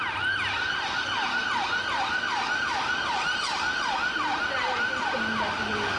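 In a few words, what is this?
siren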